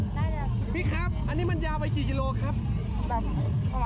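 Voices talking close by over a steady low rumble.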